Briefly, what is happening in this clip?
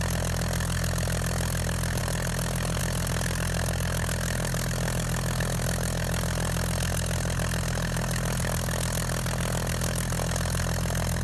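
Supermarine Spitfire FR XIV's Rolls-Royce Griffon V12 engine idling steadily on the ground, its five-bladed propeller turning.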